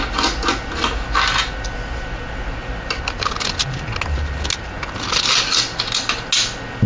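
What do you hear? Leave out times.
Screwdriver backing small screws out of the ReVox A77 MKIV tape recorder's metal board cover: light irregular clicks and ticks of metal on metal.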